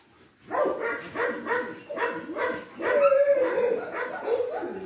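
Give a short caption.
A pack of dogs barking, yipping and whining at once, overlapping in long runs that break off into short lulls several times.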